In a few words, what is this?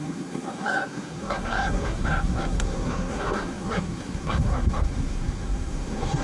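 goose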